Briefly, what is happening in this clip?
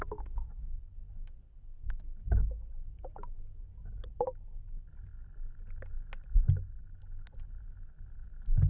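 Muffled underwater rumble of water moving around a GoPro in its waterproof housing on a pole, with frequent knocks and bumps from handling.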